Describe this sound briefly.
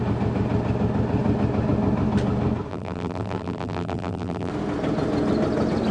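An engine running steadily with a regular chugging beat.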